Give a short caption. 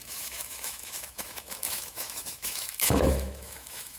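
Hands opening a small packet: soft crinkling and tearing.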